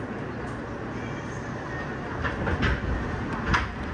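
New York subway train running, heard from inside the car: a steady rumble of wheels on rail, with a few sharp clacks from about two and a half seconds in as the wheels pass over rail joints.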